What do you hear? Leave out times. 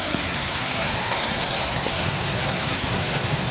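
Heavy rain falling steadily in a downpour, an even hiss with scattered sharp ticks of drops striking close by.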